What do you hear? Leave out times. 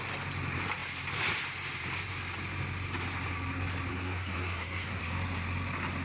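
JCB backhoe loader's diesel engine running steadily under load as its arm and bucket tear down a small brick-and-tile shop. Crashes of breaking roof sheets, tiles and masonry come on top.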